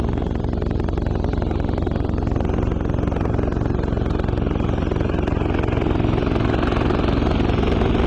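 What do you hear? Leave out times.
Steady drone of a distant engine with an even pitched hum, growing gradually louder.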